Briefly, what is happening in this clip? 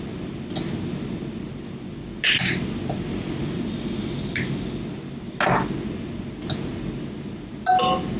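Scattered single computer keyboard and mouse clicks, about eight sharp taps spread over the stretch with pauses between them, as a typed word is corrected and the answer is submitted.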